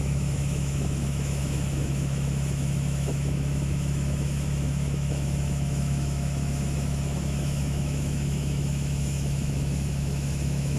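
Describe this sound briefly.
Engine of a small wooden motorboat running steadily under way, a constant low drone with no change in speed, over the wash of water and wind.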